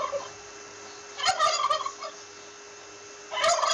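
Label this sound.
turkey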